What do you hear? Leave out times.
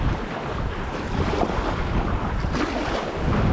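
Wind buffeting the microphone over choppy sea water sloshing and splashing around a sea kayak's hull, in irregular surges.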